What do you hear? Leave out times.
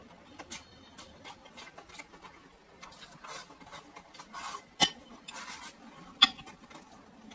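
Close-miked eating: soft wet chewing and mouth smacking on pork elbow and rice, with scattered sharp clicks of chopsticks against the bowls, a few of them louder.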